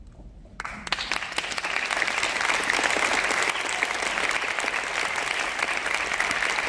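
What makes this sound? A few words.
applause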